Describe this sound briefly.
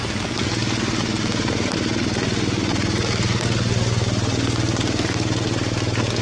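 Rainwater falling on forest leaves: a soft even hiss with scattered sharp drip ticks.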